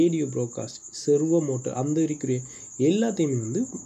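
A man talking, with a steady, high-pitched trill running under the voice.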